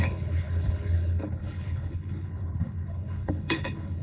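A few sharp clinks of a utensil against a metal pressure cooker as fried soya chunks are tipped in onto the cooked pulao, the loudest two close together near the end, over a steady low hum.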